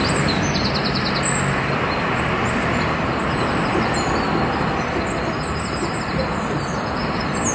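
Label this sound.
vehicle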